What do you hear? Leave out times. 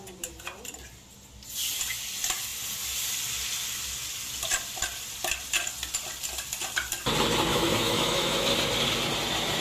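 Masala paste sizzling in hot oil in an iron kadhai, stirred with a metal spoon that scrapes and clicks against the pan.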